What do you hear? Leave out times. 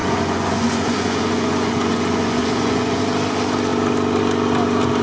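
Lada Niva's engine running hard under load while the car is winched out of deep swamp mud.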